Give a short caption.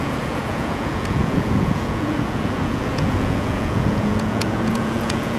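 Steady road traffic noise.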